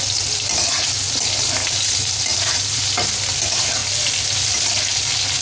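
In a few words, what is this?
frying vegetables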